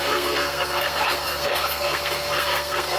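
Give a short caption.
Small milling machine running, its slot drill cutting a step in a piece of aluminium: a steady motor hum with an irregular crackle of the cutter taking chips.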